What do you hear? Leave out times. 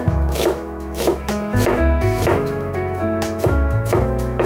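Tap water running into a glass bowl while perilla leaves are swished by hand.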